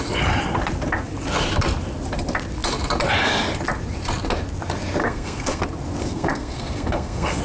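Hydraulic floor jack being pumped by its long handle, a run of clacks and metallic clicks with each stroke as it lifts the front of a car under load.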